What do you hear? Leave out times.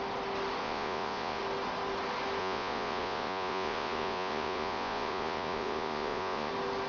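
Automated handling line machinery running: a loud, steady mechanical drone with a pulsing mid-pitched tone that repeats at an even rate.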